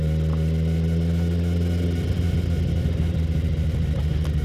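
Motorcycle engine running steadily at riding speed, heard from on the bike, over a rough, uneven road surface.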